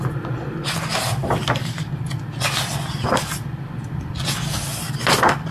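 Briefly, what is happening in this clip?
Paper pages of a hardcover book being turned and handled.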